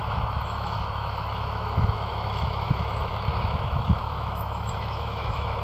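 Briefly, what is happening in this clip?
Tractor engine running steadily, with irregular low thumps over it.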